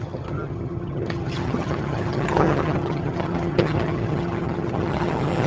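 Boat engine running steadily with a held hum, over sloshing water and wind on the microphone, with a couple of faint knocks.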